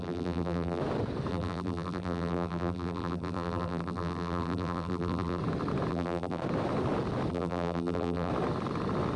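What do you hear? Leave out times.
Steady driving noise of a vehicle travelling along a paved road: road rumble and engine.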